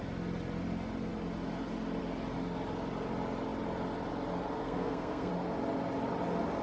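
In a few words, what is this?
motor hum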